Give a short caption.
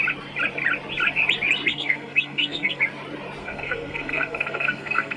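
Red-vented bulbuls chirping, a continuous run of short, quick calls from several birds.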